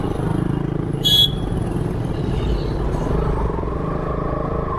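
Motorcycle engine running at low speed as the bike creeps along, with a brief loud burst about a second in.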